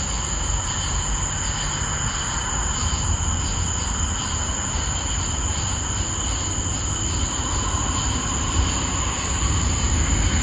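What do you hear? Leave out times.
Night chorus of crickets and other insects trilling steadily, with a low steady rumble underneath.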